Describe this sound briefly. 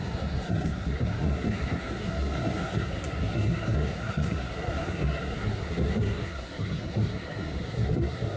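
Running noise heard inside a JR Tokaido Line commuter train.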